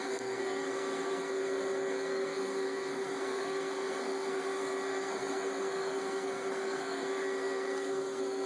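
Tsugami CNC mill running with a steady hum held at one pitch over a mechanical hiss, and a single sharp click about eight and a half seconds in.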